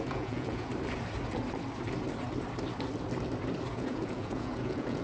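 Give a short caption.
A spatula stirring and scraping through a simmering cream sauce of chicken and peppers in a pan, with scattered clicks and taps against the pan, over a steady low hum.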